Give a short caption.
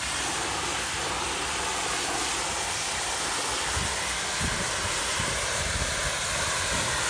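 Hotsy hot-water pressure washer jet blasting against brickwork: a steady loud hiss of spray over the low hum of the machine.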